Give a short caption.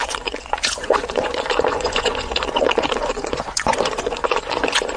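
Close-miked wet chewing and lip smacking of whole boiled eggs coated in a thick spicy sauce, with many small sticky clicks and squelches running without a break.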